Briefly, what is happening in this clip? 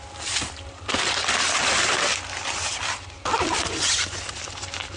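Nylon tent fly rustling and crinkling in irregular bursts as the vestibule flap is handled and pulled closed, with scuffs in dry leaf litter.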